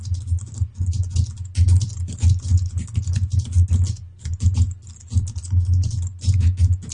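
Typing on a computer keyboard: a quick, steady run of key clicks, each with a dull low thud, broken by one short pause near the end.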